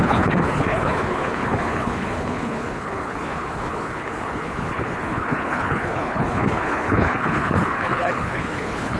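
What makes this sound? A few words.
jet airliner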